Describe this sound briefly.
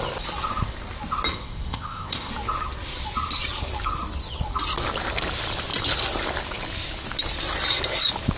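Metal utensils clinking and scraping against a kadai as fried fish pieces are slid off a steel plate into simmering curry and stirred, over a steady bubbling hiss from the pot.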